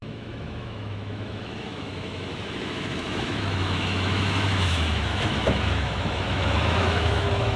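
Duramax turbo-diesel V8 of a GMC Sierra Denali HD pickup running at low speed as the truck crawls over dirt, growing louder as it comes closer.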